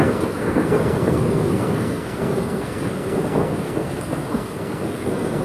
Via della Stella Cinese, Alcamo TP, Italia - Storm